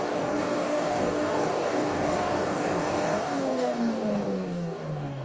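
WantJoin commercial blender running steadily under its soundproof shield, blending hummus. About three seconds in, the motor starts winding down, its pitch falling steadily as the blending program ends.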